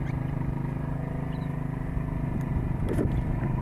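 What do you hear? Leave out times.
A fishing boat's engine running steadily, with a couple of sharp knocks as hairtail fish are handled in a plastic fish box.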